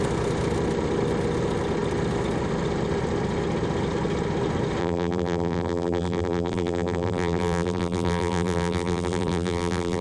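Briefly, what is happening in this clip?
Detroit Diesel Series 60 diesel engine of an MCI D4000 transit coach running steadily, an even hum that holds the same pitch and loudness throughout.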